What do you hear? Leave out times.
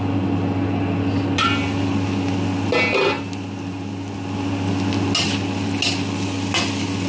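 Diced vegetables sizzling gently in a wok over a steady low hum, with a few metal clinks.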